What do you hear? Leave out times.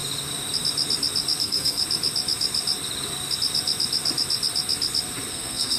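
Insects singing on a summer night.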